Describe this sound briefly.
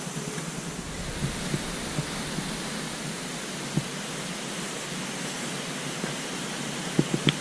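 Steady outdoor background hiss with scattered light clicks and knocks.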